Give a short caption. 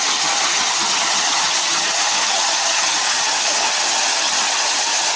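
Rushing water of a rocky jungle stream, a steady hiss.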